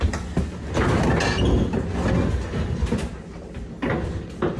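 A GE gas range being shifted out from the wall, its metal body scraping and knocking as it slides. The scraping is heaviest about a second or two in, and a few sharp knocks come near the end.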